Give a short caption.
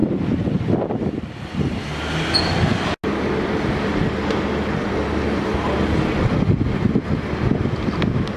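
Wind buffeting the microphone over the low, steady running of a vehicle engine.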